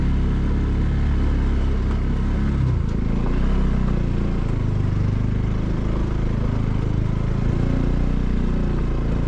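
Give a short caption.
Bajaj Pulsar NS200's single-cylinder engine running as the motorcycle is ridden along a rough dirt lane, its revs rising and falling.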